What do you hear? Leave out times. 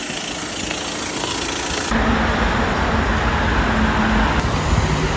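City street noise with road traffic.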